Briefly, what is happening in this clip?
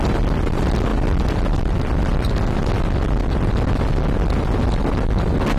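Loud, steady wind rush on the microphone of a moving motorcycle, with the bike's engine note rising and falling faintly underneath.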